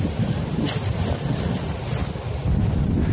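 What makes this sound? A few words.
wind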